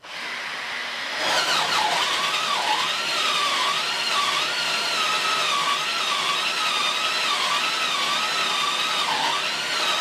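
Cordless drill boring a Forstner bit into a wooden block. The motor whine wavers up and down as the bit cuts under load, starting about a quarter second in and stopping shortly before the end.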